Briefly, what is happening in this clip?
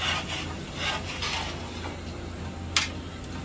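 A long metal peel scrapes across the floor of an open-flame bread oven in repeated short strokes as manakish flatbreads are shifted around to cook evenly.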